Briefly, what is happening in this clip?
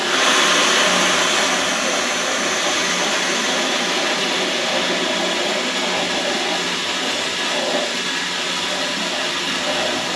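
Air hissing steadily out of a water heater's safety relief valve, held open by its lever as the tank fills with water and pushes the air out.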